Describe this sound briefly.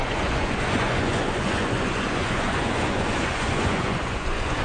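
Small sea waves washing onto a sandy beach, mixed with wind buffeting the microphone: a steady, loud rushing noise with a low rumble.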